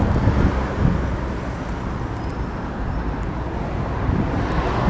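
Steady outdoor noise of wind on the microphone mixed with road traffic, a low rumble under an even hiss.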